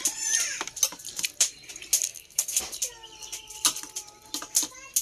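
Close-up eating sounds: chewing and lip smacks as fried rice is eaten from the fingers, many small wet clicks. From about three seconds in, a held pitched sound with several tones runs in the background for about two seconds.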